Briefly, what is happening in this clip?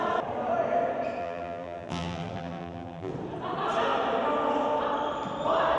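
Volleyball rally in a gymnasium hall: the ball struck and hitting the floor with sharp slaps and thuds, several times, amid shouting voices of players and spectators that echo in the hall.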